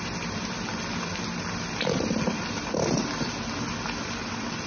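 Chopped vegetables sizzling steadily in a wok over a high gas flame. About two and three seconds in come two short sputtering bursts as tomato ketchup is squeezed into the pan.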